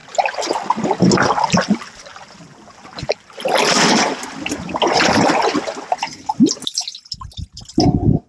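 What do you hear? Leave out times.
African elephants wading and drinking in a shallow waterhole: water splashing and sloshing close by in uneven bursts.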